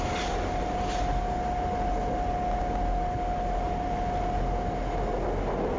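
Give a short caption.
Tokyo Metro 02 series subway car running, heard from inside the car: the whine of its Toshiba IGBT-VVVF inverter drive over the low rumble of the wheels on the track.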